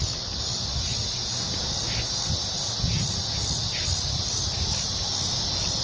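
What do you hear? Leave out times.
Steady high-pitched chorus of insects, such as crickets, with a low uneven rumble underneath.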